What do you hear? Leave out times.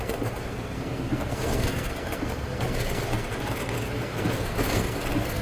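Scania City Wide city bus driving on a rain-soaked street, heard from the driver's cab: a steady low engine hum under the hiss of tyres on wet road and rain, with the windscreen wipers sweeping.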